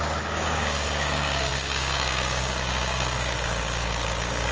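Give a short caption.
Tractor's diesel engine running hard and steady under heavy load, straining to pull a fully loaded sugarcane trailer stuck in mud.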